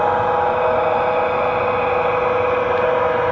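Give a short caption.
OO gauge model trains running on the layout: a steady mechanical drone with a constant hum, and a few faint clicks scattered through it.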